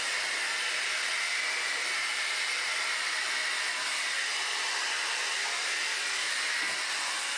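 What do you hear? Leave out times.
Handheld hair dryer running steadily on high heat, blowing through long hair that is being brushed straight. Its rushing sound holds an even level throughout.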